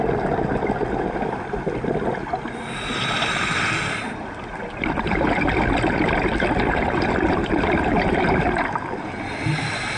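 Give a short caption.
Scuba diver breathing through a regulator, about four breaths.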